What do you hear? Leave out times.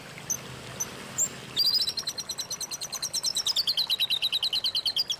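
White-rumped shama (murai batu) singing.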